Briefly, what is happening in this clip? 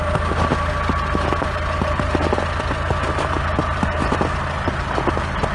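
A 2002 Fiat Punto 1.2 8-valve engine running at low revs as the car creeps off across packed snow, with irregular crunching clicks from its studded winter tyres over a steady hum.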